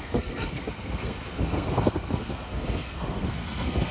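Freight train boxcars rolling past, steel wheels rumbling and knocking irregularly on the rails, with wind buffeting the microphone.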